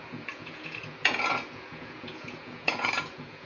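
Metal ladle stirring sugar and water in a tawa, scraping against the pan's bottom as the sugar is dissolved for syrup. Two louder scrapes come about a second and a half and two and a half seconds in, with lighter strokes between.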